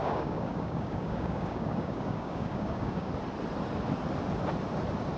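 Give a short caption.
Loud, steady wind noise buffeting the microphone of a Garmin Virb XE action camera on a scooter riding at about 60 km/h.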